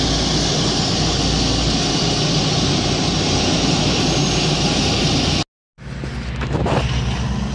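Diesel engine of a Vögele Super 1800-2 asphalt paver running with a steady rumble and hiss. It cuts off abruptly about five and a half seconds in, and after a brief silence a ride-on tandem road roller's engine hums steadily.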